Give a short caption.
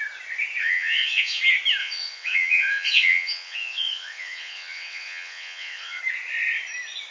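Small birds chirping in four bursts of quick calls, over a steady high hiss.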